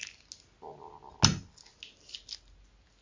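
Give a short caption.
A small plastic bag of liquid slime being squeezed and crumpled by hand, the thin plastic crinkling and rustling.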